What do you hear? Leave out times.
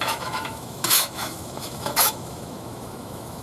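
Pancakes sizzling on a cast-iron griddle, with a metal spatula scraping and tapping against the iron in several short strokes as they are worked under and flipped.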